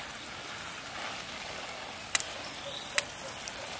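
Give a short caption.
Rain falling steadily on a surface, with scattered sharp drop ticks.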